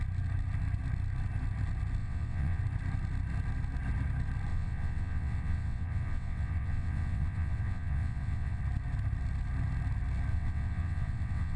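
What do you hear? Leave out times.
ATV engine running steadily while riding along a trail, a continuous low drone with small rises and dips in pitch.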